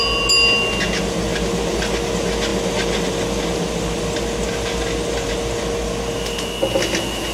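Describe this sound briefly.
Film projector sound.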